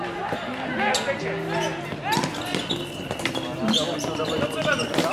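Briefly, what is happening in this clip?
Floorball play: sharp knocks and clacks of plastic sticks, ball and rink boards scattered throughout, over players' shouts and the voices of onlookers.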